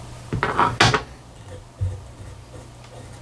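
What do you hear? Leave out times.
A few light clicks and taps of hands and tools handling a fly-tying vise and the fly.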